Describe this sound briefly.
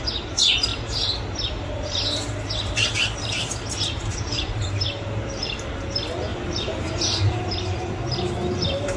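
Small birds chirping repeatedly, short high chirps scattered throughout, over a steady low hum.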